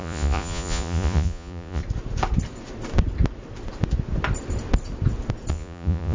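Eating sounds: a metal fork clicking and scraping in a plastic food tray, with chewing, as a string of small clicks and knocks and a couple of brief bright jingles.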